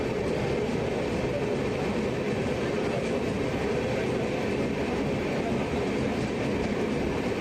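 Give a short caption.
Train running noise close up: a loud, steady rumble and clatter of steel wheels on rails as a train runs alongside a rake of open freight wagons.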